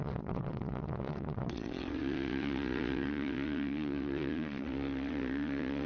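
Rumbling wind noise on the microphone. After a click about two seconds in, a vehicle engine holds a steady drone whose pitch wavers slightly.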